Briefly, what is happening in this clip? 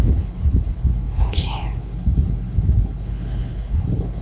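Pencil drawing on paper resting on a table, heard as irregular soft, low rubs and taps of the strokes and the hand moving on the sheet.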